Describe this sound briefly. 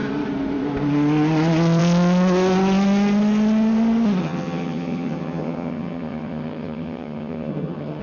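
DTM race cars' 4.0-litre V8 engines accelerating past.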